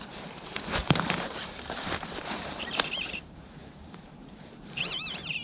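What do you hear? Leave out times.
Dry leaves rustling and soil being scraped, with sharp clicks, broken by a few short squeaky warbling tones from a metal detector that rise and fall in pitch as the coil passes over a buried target.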